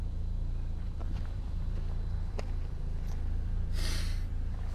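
Ford Transit Connect van's engine idling steadily, heard as a constant low hum from close behind the vehicle. A couple of light clicks and a short hiss about four seconds in sit over it.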